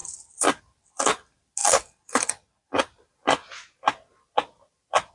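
Crunchy chewing of a raw green onion stalk: about two crisp crunches a second, growing fainter toward the end.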